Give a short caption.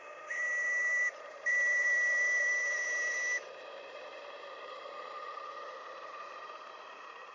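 Model steam launch's whistle sounding in blasts over the steady hiss of its steam plant.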